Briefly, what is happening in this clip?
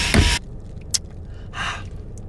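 Clicks, taps and light scraping from handling a Glock 21 Gen 5 MOS slide and a Holosun 507C red-dot sight while the sight is being mounted.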